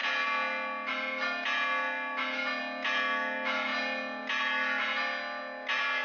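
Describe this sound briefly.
Full peal of four church bells cast in Gescher, hung in a campanile and struck rather than swung.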